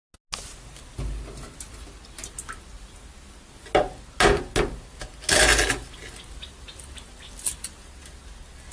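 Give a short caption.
Hard-boiled egg being cracked on a wooden cutting board and its shell peeled off by hand: a series of sharp taps and crackles.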